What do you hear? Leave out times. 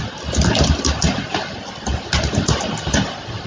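Typing on a computer keyboard: irregular clicking keystrokes in three short runs.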